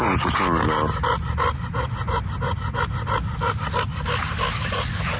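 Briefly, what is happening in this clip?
An XL American bully dog panting close by, a quick, steady run of breaths.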